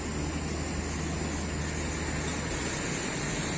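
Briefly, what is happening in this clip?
Passenger coaches of a departing express train rolling slowly past: steady rumble and wheel-on-rail noise.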